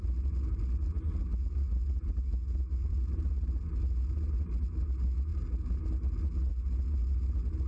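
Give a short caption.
Steady loud low rumble of wind and road noise on the microphone of a handlebar-mounted camera while riding at a constant speed.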